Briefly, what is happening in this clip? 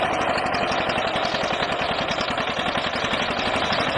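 Diesel engines running steadily and without a break: an old farm tractor and a backhoe loader working close together.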